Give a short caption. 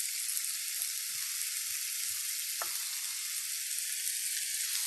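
Marinated chicken breast sizzling on the hot ribbed plate of an electric contact grill.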